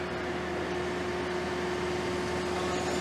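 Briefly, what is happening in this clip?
Steady hum of launch-pad machinery: a constant mid-pitched tone and a lower hum over an even, fan-like rushing noise.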